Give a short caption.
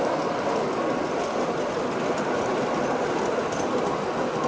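Ride-on miniature railway train running steadily along its track, a continuous rumble and clatter of wheels on the rails heard from aboard the train.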